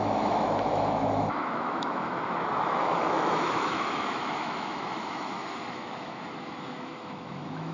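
A vehicle engine running with a steady low hum. After an abrupt change about a second in, road traffic noise swells and then slowly fades as vehicles pass.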